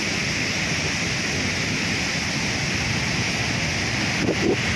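Steady rush of rough surf and fast floodwater pouring into the sea, with wind buffeting the microphone.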